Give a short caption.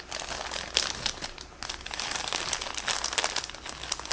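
Clear plastic zip-top bag crinkling and rustling as it is handled, a soft, irregular run of crackles.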